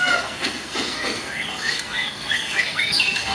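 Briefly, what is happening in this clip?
Birds calling in the background.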